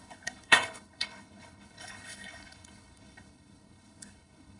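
Marshall metal channel footswitch being handled and turned over: a few clicks, then a sharp metallic clink with a short ring under a second in and another knock just after, followed by a brief scrape.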